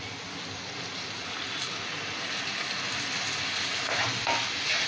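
Onion-tomato masala gravy sizzling in a hot non-stick frying pan as a dash of water goes in, the sizzle growing a little louder. From about four seconds in, a spatula scrapes and taps through the gravy a few times.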